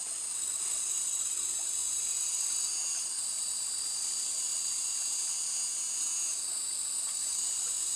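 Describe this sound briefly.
Steady high-pitched chorus of rainforest insects.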